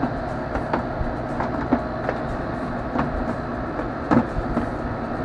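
Arctic King WPPD14CR8N portable air conditioner running steadily, with a few sharp plastic clicks and knocks as its rear grille panel is handled and pushed back into place.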